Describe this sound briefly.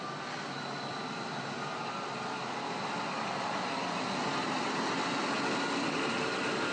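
Scania truck's diesel engine running as it manoeuvres a B-double, growing steadily louder as it comes close.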